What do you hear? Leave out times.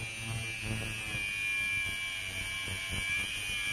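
Angle grinder with an abrasive cut-off disc cutting through a steel piece clamped in a vise: a steady high whine with a gritty grinding noise.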